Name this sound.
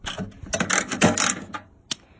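ratchet wrench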